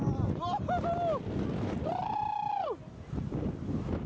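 A hurricane-force storm gust buffeting the microphone with a heavy, rumbling noise. People give short shouts about half a second in, then one long held yell about two seconds in.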